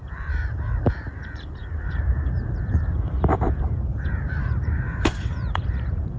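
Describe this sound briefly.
Crows cawing over and over, with a few sharp clicks in between.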